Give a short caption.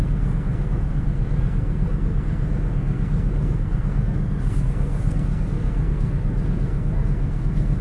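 Steady low background hum, with a few faint scratches from a ballpoint pen shading on cardboard.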